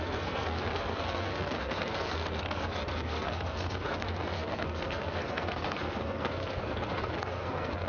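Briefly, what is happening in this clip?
Steady wind rumbling on the microphone of a bike-mounted camera during a fast road-bike descent, under an even hiss of rain on the wet road.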